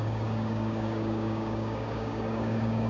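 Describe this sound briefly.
Exmark Lazer Z E-Series zero-turn mower's Kawasaki FX730V V-twin engine running steadily at mowing speed, blades engaged in the grass.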